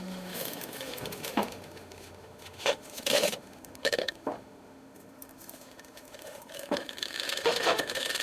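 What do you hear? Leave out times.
Metal parts clattering and knocking as a lawn tractor differential is washed down with gasoline and scrubbed over a plastic bucket. After a break, an angle grinder spins up to a steady whine and runs free.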